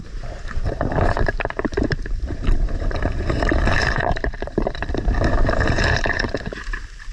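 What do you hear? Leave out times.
Sea water sloshing and splashing around an action camera held at the waterline.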